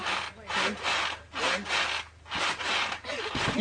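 Trampoline springs and mat creaking and rasping with each bounce, about four bounces a little under a second apart.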